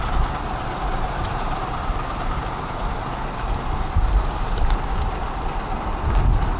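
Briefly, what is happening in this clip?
Steady low rumble of a heavy vehicle in motion.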